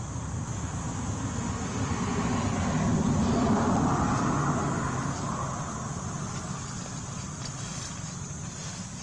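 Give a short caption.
Road traffic.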